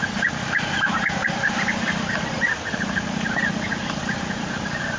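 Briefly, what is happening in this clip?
European bee-eaters calling.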